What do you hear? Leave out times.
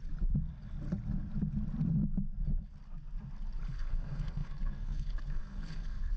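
Water sloshing around legs wading through shallow seawater, over a steady low rumble.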